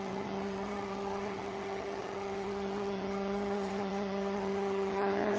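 Electric motor and hydraulic pump of an H-frame hydraulic press running, a steady hum with a low whine, growing a little louder near the end.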